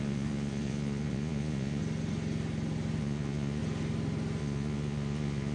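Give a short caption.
Car engine and tyre noise heard from inside the cabin while driving, a steady low drone that holds even throughout.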